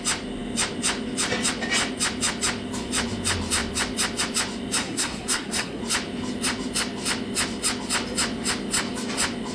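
Rapid, even mechanical ticking, about four to five a second, over a steady low hum.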